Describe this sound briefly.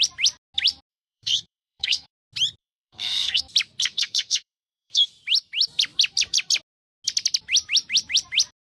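Common tailorbird singing.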